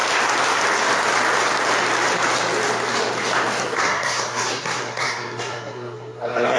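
A crowd clapping by hand, the applause thinning out and fading about six seconds in; crowd voices rise again just before the end.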